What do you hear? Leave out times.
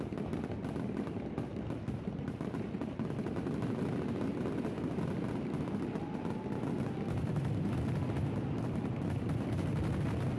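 Fireworks finale barrage: shells bursting so close together that the reports merge into one continuous rumble and crackle.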